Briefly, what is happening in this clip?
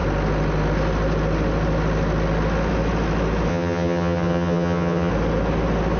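Tractor engine running with the rear PTO-driven snowblower spinning.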